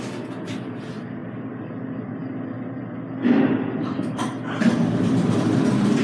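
Steady hum inside a Fujitec traction elevator cab travelling down. About halfway in, a louder uneven rustling noise joins it.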